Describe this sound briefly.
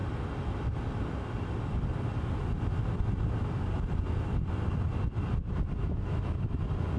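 Freight cars rolling past on the rails: a steady low rumble and rattle, with wind buffeting the microphone. The rumble stays just as loud after the last car has gone by.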